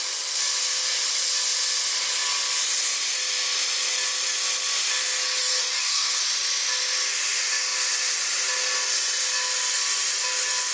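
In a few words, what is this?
steam locomotive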